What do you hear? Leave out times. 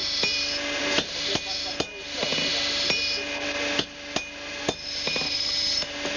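Hammer and sledgehammer blows on a red-hot iron horseshoe on an anvil, with a handled punch held on the shoe and struck.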